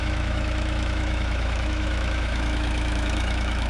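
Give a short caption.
New Holland 3630 TX Plus tractor's three-cylinder diesel engine running steadily under load while pulling an 18-disc harrow through ploughed soil.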